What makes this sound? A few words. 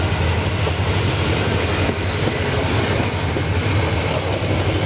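train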